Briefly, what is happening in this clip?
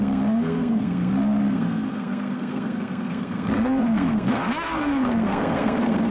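Aston Martin One-77's 7.3-litre V12 revved loudly while standing.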